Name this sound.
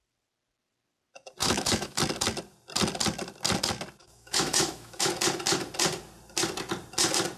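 typewriter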